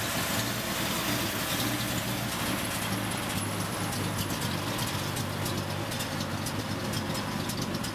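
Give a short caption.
1953 Chevrolet truck's engine idling steadily.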